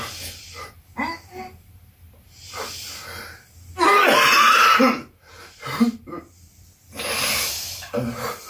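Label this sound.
cough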